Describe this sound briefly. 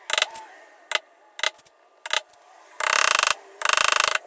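A wooden mallet strikes a chisel again and again at an uneven pace, chopping out a groove in a hardwood panel.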